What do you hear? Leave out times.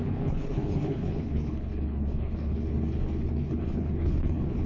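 Mercedes-Benz Citaro city bus's diesel engine running while the bus stands still.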